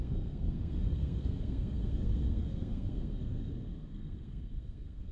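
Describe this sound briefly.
Wind rushing over the microphone of a camera carried on a tandem paraglider in flight.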